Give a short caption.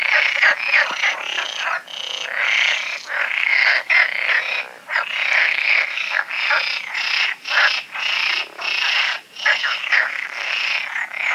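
Dense chorus of many pond frogs calling together, a continuous mass of croaking broken by short gaps.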